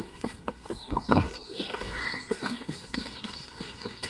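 Footsteps on a dirt park path, scattered short knocks. A person's voice is heard briefly about two seconds in.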